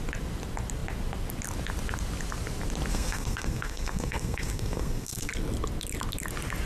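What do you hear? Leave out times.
Wig hair being played with close to the microphone: dense, crackly rustling made of many small irregular clicks, with a few brief lulls.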